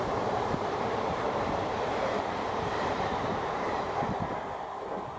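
Indian Railways express passenger coaches passing close by at speed: a loud, steady rush of wheels on rail and wind, with occasional wheel knocks over the rail joints.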